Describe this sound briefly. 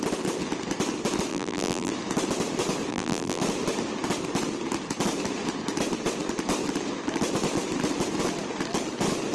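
Aerial fireworks launching and bursting in a nonstop barrage: a dense, steady stream of sharp bangs and crackles with no pause.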